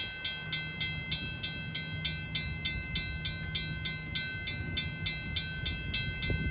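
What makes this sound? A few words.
train horn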